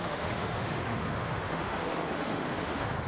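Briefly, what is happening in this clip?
Loud, steady rush of wind buffeting the onboard camera's microphone on a flying tricopter, with the faint steady hum of its electric motors and propellers underneath.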